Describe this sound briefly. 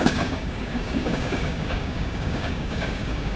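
Passenger coaches rolling past, their wheels clattering over the rail joints with a steady hum beneath.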